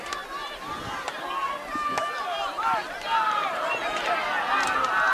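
Crowd at a high school football game, many voices shouting and cheering at once, growing a little louder over the last few seconds.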